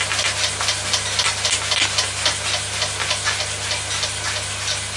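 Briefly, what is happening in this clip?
Märklin toy steam donkey engine running: a rapid, even ticking from its single cylinder and crank, growing gradually fainter.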